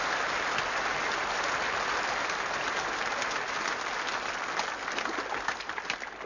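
Audience applauding: a dense, steady wash of clapping that thins out into scattered single claps near the end.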